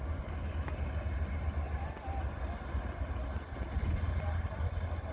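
Combine harvester running steadily while cutting wheat, a deep continuous engine rumble.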